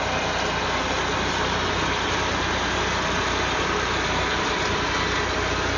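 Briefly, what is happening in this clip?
Engine of a Zenoah ZHM1500 self-propelled crawler flail mower running steadily at idle, in good working order.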